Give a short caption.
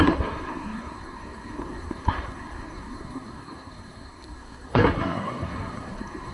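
Aerial firework shells bursting: four sharp bangs.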